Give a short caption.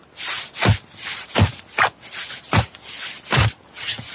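A long knife chopping at a young bamboo shoot among dry bamboo leaves.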